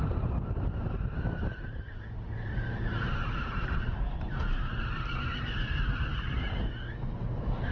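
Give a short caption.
Honda Accord sedan's 2.4-litre four-cylinder engine revving up and easing off as the car is driven hard through tight turns, heard from inside the cabin.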